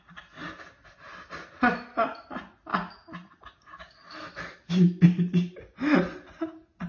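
A man laughing under his breath in short, breathy bursts, loudest about two thirds of the way through, with a few sharp knocks mixed in.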